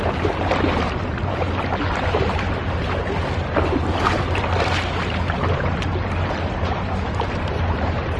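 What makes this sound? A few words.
waves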